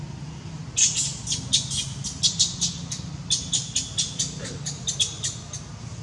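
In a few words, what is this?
animal calls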